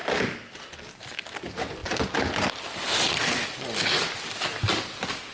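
Plastic wrapping and cardboard packaging being handled and pulled open: crinkling and rustling with scattered knocks and taps, the rustling loudest about three to four seconds in.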